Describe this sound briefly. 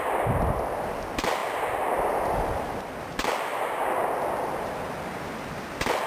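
FN FNX-45 pistol firing .45 ACP handloads with lead bullets in slow, steady fire.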